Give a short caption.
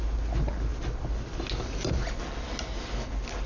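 Old hand-cranked rotary egg beater churning thick cake batter in a glass measuring cup, its beaters clicking and knocking against the glass at irregular moments.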